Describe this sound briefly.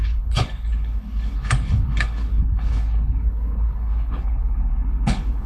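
A long-handled narrow spade digging out a fence post hole: irregular knocks and scrapes of the metal blade against soil and stones.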